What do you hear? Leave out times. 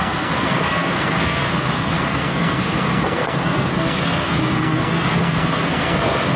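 John Deere self-propelled forage harvesters picking up and chopping grass silage and blowing it into trailers, with John Deere tractors running alongside. Engines and machinery make a steady drone with several steady tones over it.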